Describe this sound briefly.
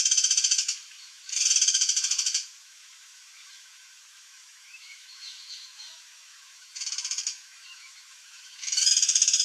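Guira cuckoos giving rapid rattling calls in four bursts.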